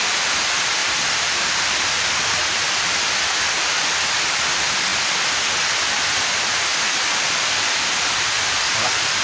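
Water pouring down a steep concrete weir spillway into the pool below: a steady rushing hiss.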